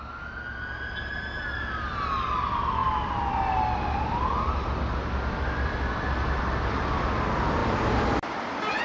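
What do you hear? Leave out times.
Two UK police car sirens.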